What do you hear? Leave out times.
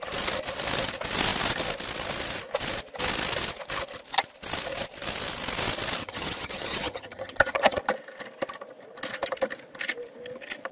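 Sanding sponge scrubbing rust off a steel double-bit axe head by hand, in quick back-and-forth strokes.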